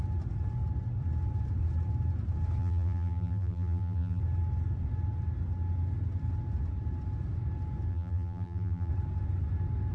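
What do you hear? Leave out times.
Boeing 787 jet engines at takeoff thrust, heard from inside the cabin over the wing during the takeoff roll: a loud, steady low rumble of engines and wheels on the runway, with a steady high whine above it.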